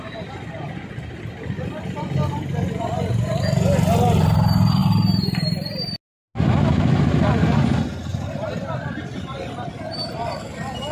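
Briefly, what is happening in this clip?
Street traffic at a busy crossroads: motorcycle and car engines idling and moving off, mixed with people talking.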